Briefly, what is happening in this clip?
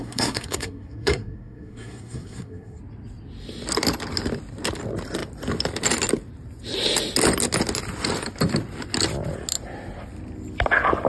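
Loose metal sockets and wrenches clinking and jangling in bursts as hands rummage through a soft tool bag.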